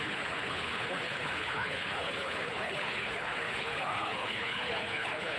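Ornamental fountain jets splashing steadily into a pool of water: a continuous rushing hiss.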